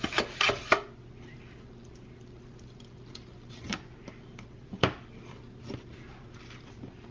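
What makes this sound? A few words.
baking pan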